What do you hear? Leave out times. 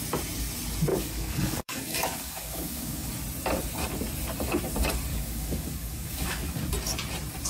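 Handling noise of cables being taken from a plastic bag and plugged into a computer monitor's rear ports: scattered clicks, taps and rustles.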